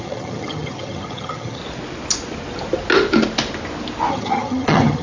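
Blue plastic drink bottle being handled and drunk from: a few sharp plastic clicks and knocks, with liquid moving inside, the loudest knock about four and a half seconds in.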